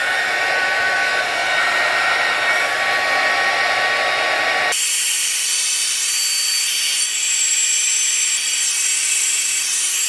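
Handheld electric heat gun running loud, a steady rush of air with a fan whine, used to shrink heat-shrink sleeves over solder joints. The sound changes abruptly about four and a half seconds in to a thinner, higher hiss, and it cuts off near the end.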